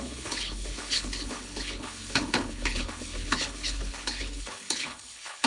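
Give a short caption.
Metal spatula scraping and tossing fried rice in a metal wok, with the rice sizzling as it fries.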